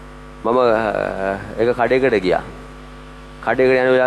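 A man's voice through a church PA in two stretches of drawn-out phrases, the first starting just under a second in and the second near the end, over a steady electrical mains hum from the sound system that is heard alone in the gaps.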